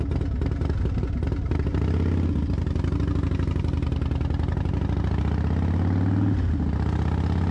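Harley-Davidson Dyna Fat Bob's V-twin engine heard while riding: its note falls as the bike slows, then rises as it accelerates, dips sharply at a gear change about six and a half seconds in, and climbs again.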